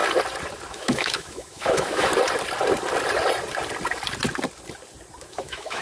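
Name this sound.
boat hull water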